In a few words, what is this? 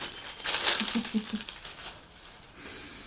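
paper wrapping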